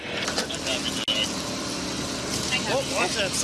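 A steady background hum, with people's voices calling out near the end as responders move a stretcher.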